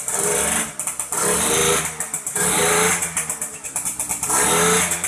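A 1980 Yamaha V80's 79cc two-stroke single-cylinder engine, just started after long disuse, running and revved in short rising bursts about once a second.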